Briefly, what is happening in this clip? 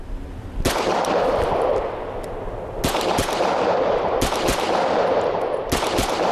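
Vz Skorpion pistol in .380 ACP firing semi-automatically.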